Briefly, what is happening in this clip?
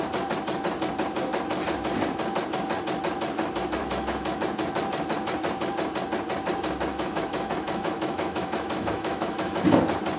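CNY computerized embroidery machine stitching a test design: a steady, rapid rhythm of needle strokes over the hum of its motor.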